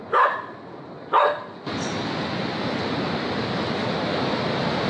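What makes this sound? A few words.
dog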